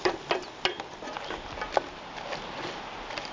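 Wooden spoon stirring crawfish and vegetables frying in coconut oil in a metal pot: a steady sizzle with irregular knocks and scrapes of the spoon against the pot.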